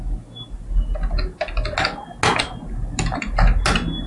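Keys being tapped in short irregular runs of sharp clicks while a sum is worked out, with the loudest taps about two and a half seconds in and just before the end.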